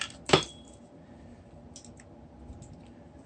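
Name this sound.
hair trimmer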